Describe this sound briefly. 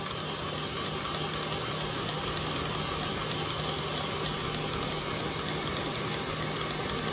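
Electric stand mixer running steadily at speed, its wire whisk beating boiled icing (egg whites and hot sugar syrup) toward stiff peaks, with a steady motor hum under the whisking noise.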